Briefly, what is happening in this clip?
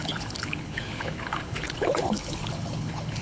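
Canoe paddling on calm water: the paddle blade dipping, splashing and dripping, with a few sharp sudden sounds.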